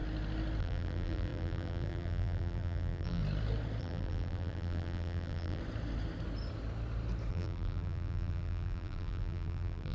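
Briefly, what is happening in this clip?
Heavy diesel engine of earthmoving machinery running steadily, its pitch shifting slightly now and then.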